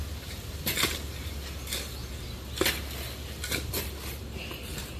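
Shovels scraping and scooping sand and soil, a handful of short, irregular strokes about a second apart.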